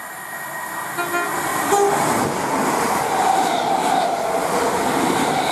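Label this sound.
train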